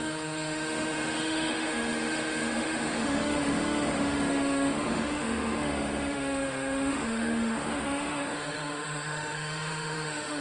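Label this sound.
grinder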